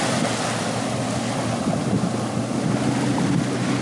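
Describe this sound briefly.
Small waves washing up on a sandy shore, with wind buffeting the microphone and a few brief splashes or gusts. Underneath, the faint steady drone of a landing craft's twin 150 hp Yamaha four-stroke outboards running at speed as it heads away.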